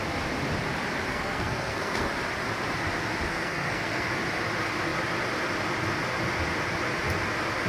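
Steady, even background hiss of outdoor ambience, with no distinct sound events.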